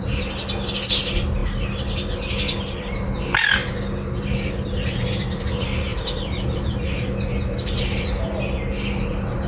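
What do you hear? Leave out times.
Many sparrows chirping and chattering without a break.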